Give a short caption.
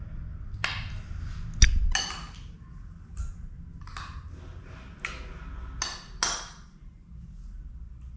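Metal spoon scooping thick yogurt and clinking against a glass bowl and a small serving bowl: scattered scrapes and clinks.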